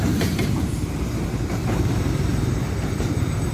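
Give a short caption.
Container freight wagons rolling past at close range: a steady low rumble of steel wheels on the rails with a rhythmic clickety-clack over the rail joints.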